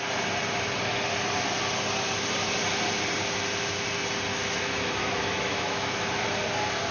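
Steady hum and hiss of workshop background noise, even throughout, with a couple of faint steady tones in it.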